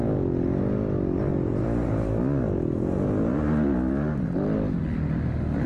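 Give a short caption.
Dirt bike engine heard from onboard at close range, its revs rising and falling constantly as the rider accelerates and backs off along the track.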